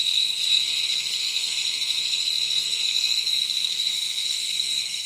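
Bandsaw resawing a strip of 2x12 lumber into thin planking stock: a steady high hiss from the blade cutting through the wood, with a constant high-pitched tone over it.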